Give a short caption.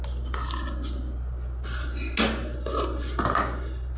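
Kitchen handling at a double boiler: a wooden spoon and utensils knocking and clicking against the steel pots a few times.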